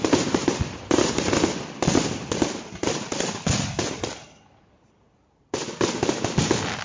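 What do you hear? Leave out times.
Aerial fireworks shells bursting in a rapid barrage of bangs and crackle.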